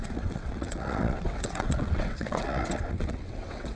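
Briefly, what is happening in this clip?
Mountain bike riding down a rocky dirt trail: tyres crunching over dirt and stones, with rapid knocks and rattles from the chain and frame as it bumps over rocks and roots, over a steady low wind rumble on the microphone.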